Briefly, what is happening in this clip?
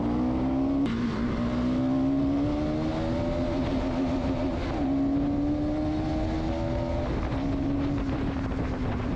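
Motorcycle engine under hard acceleration, its pitch climbing in steps and dropping at each gear change.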